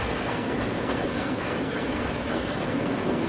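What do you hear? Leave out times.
Freight cars of a passing freight train rolling by close at hand: a steady, loud rolling noise of steel wheels on rail with faint, brief high-pitched wheel squeals now and then.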